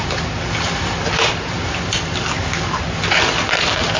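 Close-up eating sounds of French fries being chewed, with a few sharp mouth clicks and a brief crinkle from the paper fry carton as more fries are picked up about three and a half seconds in, over a steady low hum.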